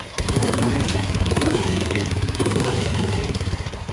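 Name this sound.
motorcycle engine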